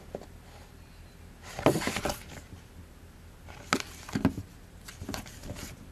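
A thin paperback picture book being handled: its paper pages and card cover rustle and flap in a few short bursts as it is closed and turned over. The loudest comes about two seconds in, with smaller ones about four and five and a half seconds in.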